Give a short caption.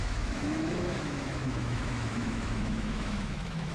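Bass boat's outboard motor running underway, with wind and water rushing past the hull.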